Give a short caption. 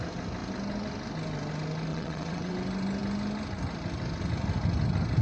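A road vehicle's engine accelerating out of sight.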